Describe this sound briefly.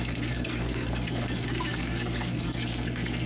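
Aquarium filter water trickling and splashing steadily into the tank at the surface, with a low steady hum underneath.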